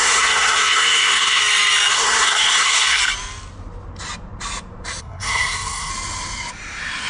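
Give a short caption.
A handheld rotary tool grinding corrosion out of an aluminium outboard powerhead's oil passage: a steady high whine that wavers slightly.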